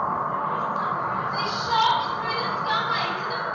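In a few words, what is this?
crowd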